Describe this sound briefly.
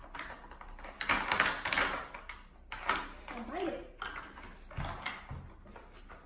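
Dog working a plastic treat puzzle on a hardwood floor: irregular clacks, taps and rattles as the plastic lids are flipped open and the pieces are nosed loose and knocked onto the floor.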